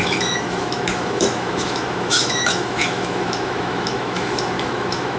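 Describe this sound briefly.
Metal fork scraping and clicking against a nonstick frying pan while stirring scrambled eggs, in irregular strokes.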